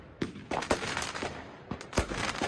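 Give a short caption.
Argento Walküre firework cake (131 shots, 30, 25 and 20 mm calibres) firing: a string of launch thumps and bursting bangs.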